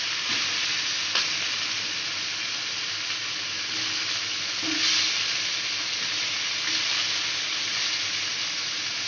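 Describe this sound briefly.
Sardines shallow-frying in oil on a cast-iron tawa.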